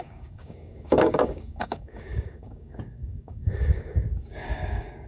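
Chainsaw bar and chain being handled on the bar studs of a Stihl saw: a loud metal clank about a second in, a smaller click just after, then lighter rubbing and clinks.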